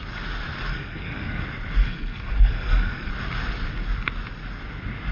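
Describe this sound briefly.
Skis sliding and scraping over packed piste snow on a fast downhill run: a steady hiss that swells and dips, with wind rushing over the microphone.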